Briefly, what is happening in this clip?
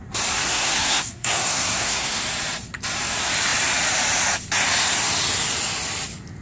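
Hissing jet of a low-pressure softwash spray hitting a stucco wall.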